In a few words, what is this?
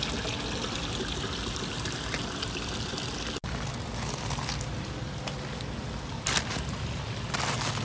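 running water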